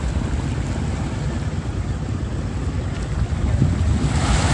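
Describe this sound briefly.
Wind rumbling on the microphone throughout.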